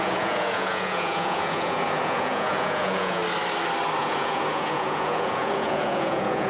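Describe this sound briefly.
GT4 race cars passing at speed one after another, their engine notes overlapping and each falling in pitch as it goes by.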